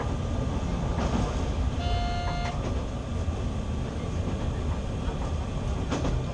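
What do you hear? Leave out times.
Diesel railcar running along the track, heard from inside the cab as a steady low rumble of engine and wheels, with occasional knocks from the rail joints.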